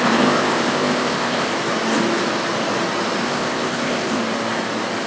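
R160 subway train standing at an underground platform, its air-conditioning and ventilation units giving a steady, loud rushing hum with a faint low drone.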